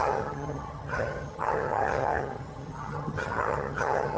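A dog barking over and over, in short runs of two or three barks.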